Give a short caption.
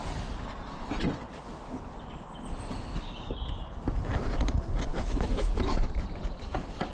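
Hands working small wire crimp connectors and wiring on a tractor work light: rustling and handling noise with scattered sharp clicks and knocks.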